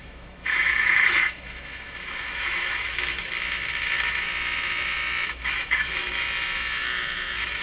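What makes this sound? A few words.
radio static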